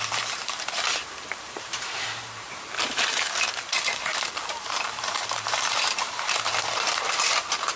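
Thin plastic bag crinkling in hands as it is handled and opened, with irregular crackles that become busier from about three seconds in.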